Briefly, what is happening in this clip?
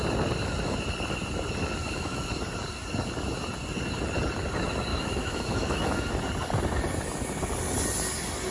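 Running noise of a steam-hauled heritage passenger train, heard from beside the carriage with wind.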